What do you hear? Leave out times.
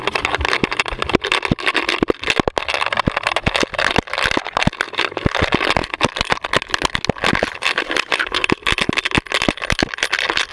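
Rapid, irregular clattering and rustling from a dog-mounted GoPro jolting with every stride as the dog runs and spins.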